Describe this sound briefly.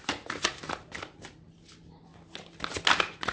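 A thick deck of oracle cards being shuffled by hand, the cards clicking and slapping against each other in uneven bursts with short pauses between.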